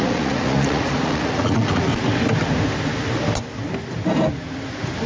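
A few separate clicks and knocks of plastic and metal parts being handled inside a car door at the lock actuator and latch, the sharpest about halfway through, over a low steady hum.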